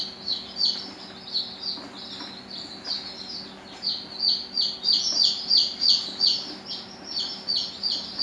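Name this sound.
chirping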